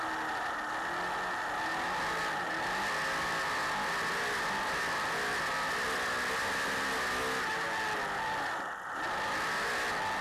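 Dirt modified race car's V8 engine at racing speed, heard from on board and very loud. The engine pitch rises and falls again and again as the car powers down the straights and lifts for the corners, with one brief dip in loudness near the end.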